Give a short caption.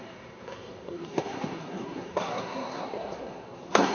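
Badminton rackets striking the shuttlecock in a rally: several sharp pops.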